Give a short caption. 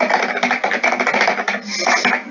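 Typing on a computer keyboard.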